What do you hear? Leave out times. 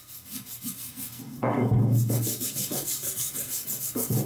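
Wire brush scrubbing rust and grime off an antique metal teapot: a steady, rapid scratching of bristles on metal.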